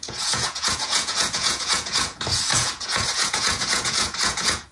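A stirring stick scraping round the inside of a paper cup in quick repeated strokes, several a second, mixing white acrylic pouring paint with Owatrol and water; it stops suddenly near the end.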